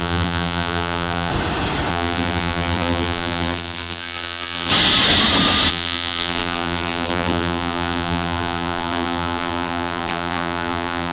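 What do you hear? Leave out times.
Loaded stone hopper wagons of a freight train rolling slowly past with a steady rumble, with a few sharp clanks from the wheels and couplings.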